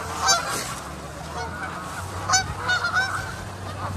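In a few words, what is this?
goose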